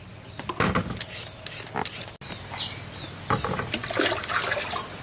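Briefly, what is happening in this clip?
A vegetable peeler scrapes strips off small cucumbers in short clicking strokes.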